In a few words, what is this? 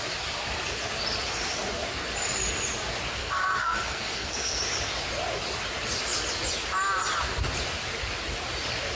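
crow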